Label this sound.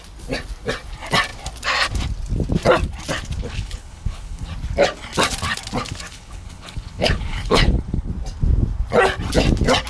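dog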